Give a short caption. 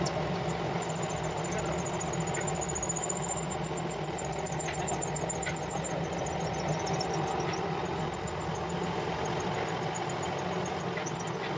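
Drill press running steadily while its cutter bores into a cylinder head, with high, wavering squeals from the cut coming and going.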